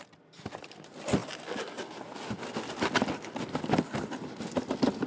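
Shrink-wrapped card boxes being handled in an opened cardboard case: crinkling plastic wrap and rubbing cardboard, with scattered knocks.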